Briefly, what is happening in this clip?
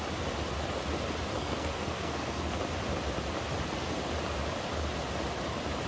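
Mountain stream pouring down a small two-tiered cascade over boulders: a steady, even rush of water.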